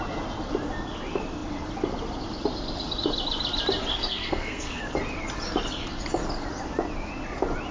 Maribor, Slovenija - on the bridge to mariborski otok
a bridge above Drava river and a couple walking over